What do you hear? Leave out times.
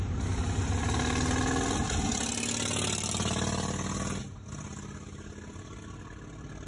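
A car's engine and road rumble.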